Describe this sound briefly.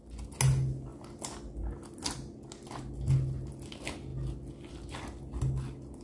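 Hands kneading and squishing slime mixed with foam beads and sequins, giving many small irregular crackles and clicks.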